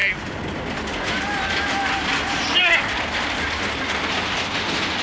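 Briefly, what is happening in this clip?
Roller coaster car running along a wooden track, a steady loud rumble and rattle. Riders shout and whoop at intervals over it.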